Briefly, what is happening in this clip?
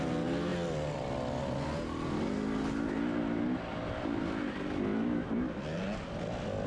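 Single-cylinder two-stroke engine of a 2022 Husqvarna TE250i enduro bike running under load on a trail, its pitch rising and falling again and again as the throttle opens and closes.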